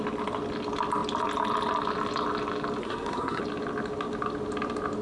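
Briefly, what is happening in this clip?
Cocktail pouring in a thin, steady trickle from a metal cocktail shaker into a glass champagne flute as the glass fills.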